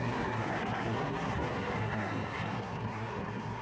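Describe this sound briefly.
Electric passenger train running along the track and moving away, its rumble and low hum slowly fading.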